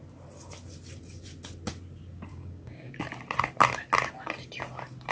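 Plastic makeup packaging being handled: a cluster of small clicks and crackles from about three to five seconds in.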